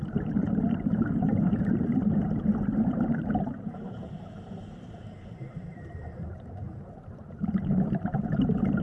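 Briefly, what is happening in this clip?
Scuba diver breathing through a regulator, heard underwater.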